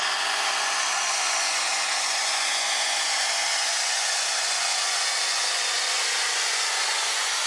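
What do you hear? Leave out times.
John Deere 7710 tractor's turbocharged diesel engine running flat out under heavy load, pulling a weight sled, with a steady high turbo whine over the engine.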